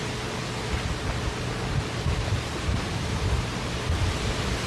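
Steady hiss of outdoor background noise, with irregular low rumbles from about two seconds in.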